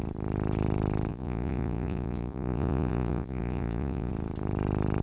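Domestic cat purring steadily, in stretches of about a second with a brief break between each breath.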